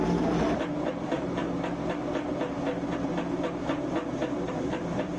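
Hydraulically driven pipe facing machine running, a steady mechanical hum with a rhythmic ticking about four times a second. The deeper part of the hum drops away less than a second in.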